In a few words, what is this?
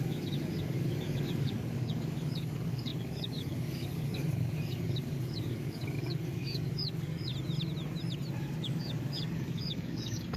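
chicks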